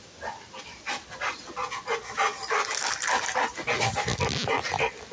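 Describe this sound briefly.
Large mastiff-type dog panting in a steady rhythm, growing louder as she comes close.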